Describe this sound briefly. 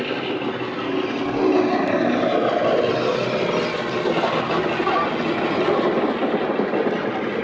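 Sound-fitted model class 42 Warship diesel locomotive: its DCC decoder plays a diesel engine sound under power through an EM2 speaker.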